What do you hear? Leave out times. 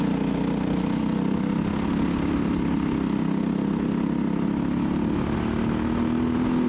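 Briggs & Stratton LO206 single-cylinder four-stroke kart engine running at race pace, its pitch dropping several times as it slows for corners and climbing again along the straights.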